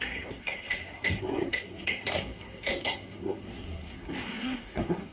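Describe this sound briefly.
Clothes hangers clicking and knocking on a wardrobe rail, with the rustle of clothes being put away.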